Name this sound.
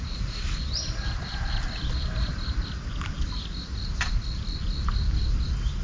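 insect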